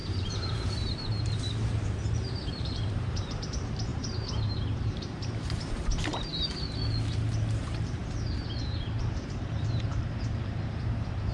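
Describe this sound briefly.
Songbird singing.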